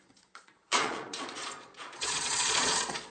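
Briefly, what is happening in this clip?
Half-ton manual chain hoist being hauled hand over hand under the load of a roughly 650 lb milling machine.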